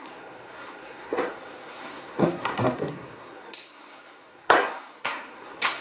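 Handling noise: a series of irregular knocks and scrapes as wires, braided sleeving and tubing are handled against the aluminium frame of a delta 3D printer, the loudest about four and a half seconds in.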